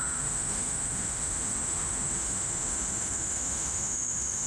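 Cicadas in the trees, a steady high-pitched chorus that shifts slightly lower in pitch near the end.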